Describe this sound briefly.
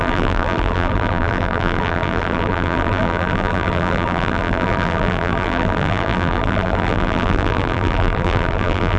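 Steady rush of wind over the microphone of a bicycle-mounted camera during a race at about 27 mph, with a few faint steady tones under it.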